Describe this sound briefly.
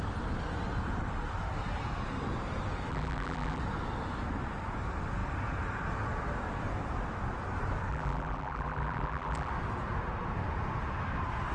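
Steady highway traffic noise from cars and trucks crossing the bridge, a continuous rush with a strong low rumble underneath and no breaks.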